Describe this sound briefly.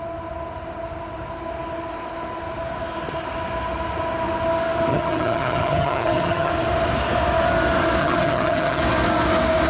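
Long freight train approaching and passing close by. A steady pitched drone from the head end grows louder.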